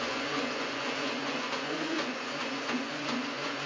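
Countertop electric blender running steadily, puréeing a thick mixture of chickpeas, tahini, oil and water into hummus.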